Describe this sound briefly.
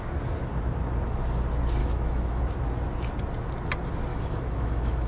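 A steady low mechanical hum, like a running engine.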